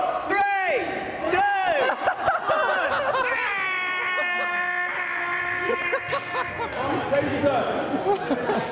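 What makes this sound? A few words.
shoe squeak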